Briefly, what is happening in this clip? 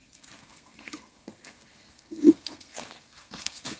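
A wooden stick scraping and knocking faintly inside an aluminium pot, working loose thick dog-feed mash stuck to the bottom and sides.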